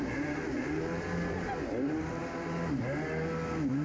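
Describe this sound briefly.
1987 Kawasaki X2 jet ski's two-stroke engine running under way.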